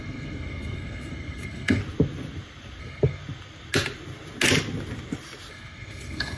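Hard plastic clicks and knocks as a 3D-printed ABS part is pushed and clipped onto a Bambu Lab A1 printer's plastic bracket. There are several separate clicks, the loudest a little past the middle.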